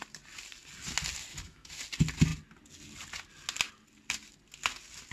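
Bubble wrap crinkling and crackling in short bursts as it is handled and unwrapped by hand, with a couple of soft knocks about two seconds in.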